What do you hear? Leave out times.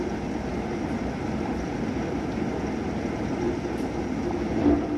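Steady rushing noise of heavy thunderstorm rain, low and even.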